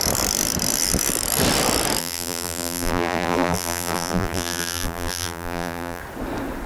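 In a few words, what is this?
fishing reel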